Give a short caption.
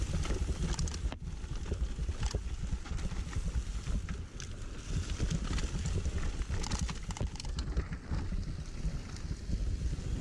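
Full-suspension mountain bike (Trek Remedy) descending a dirt forest trail at speed: a steady rush of wind on the microphone over tyres rolling on dirt, with constant small rattles and knocks from the bike over the bumps.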